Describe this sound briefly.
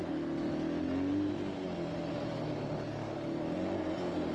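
Farm motorbike engine running under way over a rough dirt track, its revs rising and falling over and over as the throttle is worked.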